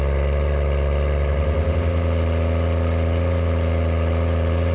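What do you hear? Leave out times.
Case IH Puma 225 CVX tractor's six-cylinder diesel engine running steadily, heard close to its exhaust stack.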